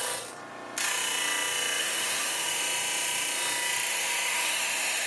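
Electric disc sander running, with a wooden board held against the spinning sanding disc: a steady whirring grind with a high hiss. It drops away briefly just before half a second in and comes back suddenly, then holds steady.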